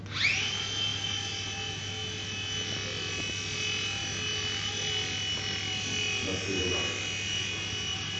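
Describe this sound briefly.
Small remote-controlled toy helicopter's electric motor and rotor whining steadily.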